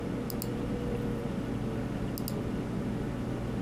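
Two faint computer mouse clicks about two seconds apart, each a quick double tick of button press and release, over a faint steady hum.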